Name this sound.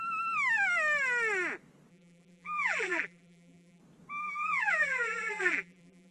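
elk call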